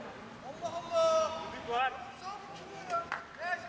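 Men's voices calling and shouting to one another on the pitch while a free kick is set up, with one short knock about three-quarters of the way through.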